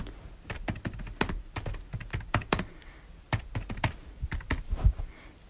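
Typing on a computer keyboard: irregular runs of key clicks with a brief pause about two and a half seconds in, thinning out near the end.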